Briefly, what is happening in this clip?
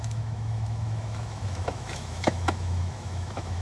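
Several sharp plastic clicks and knocks as an infant car seat and stroller are handled.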